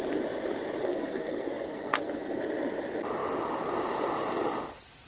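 Kerosene pressure burner running with a steady rushing hiss under a Bialetti moka pot that is bubbling as the coffee comes up. The burner cuts off suddenly about five seconds in as its fuel valve is turned shut, followed by a small metallic click.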